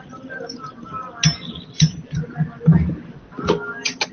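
Water bubbling in a glass dab rig as it is drawn on: a low, quick bubbling pulse three or four times a second. There are sharp glass clinks about one and a half and two seconds in, and a quick run of four near the end.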